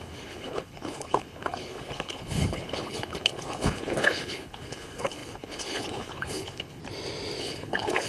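Irregular crunching and scraping of footsteps on loose rock and concrete rubble, with a couple of low thumps about two and a half and four seconds in.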